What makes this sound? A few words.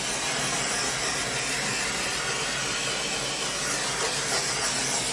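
butane torch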